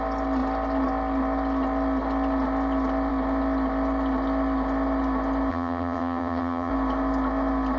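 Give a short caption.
Small battery-powered electric water pump on a 5-gallon water jug running loudly with a steady hum, pumping water out through its faucet into a glass jar.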